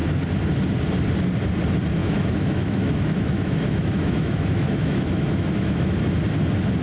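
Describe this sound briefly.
Steady cabin noise of a Boeing 787-8 in flight, heard from a window seat over the wing: an even low rush of airflow and Rolls-Royce Trent 1000 engine noise.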